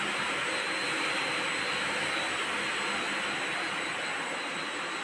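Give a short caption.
Loud, steady rushing drone of machinery running in a pump room, with a thin high whine above it.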